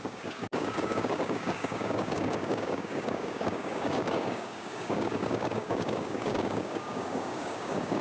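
Wind buffeting the microphone, a steady fluttering rush, with a brief dropout less than a second in.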